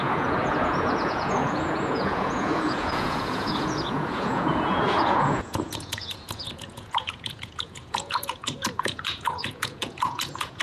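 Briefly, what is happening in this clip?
A fork beating an egg in a ceramic bowl.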